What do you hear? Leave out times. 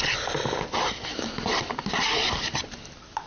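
Close-up eating sounds.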